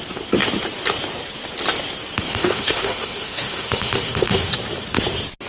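A person eating close to the microphone: a run of sharp, irregular mouth clicks and smacks over a steady high insect drone. The clicks stop abruptly near the end, leaving only the insect drone.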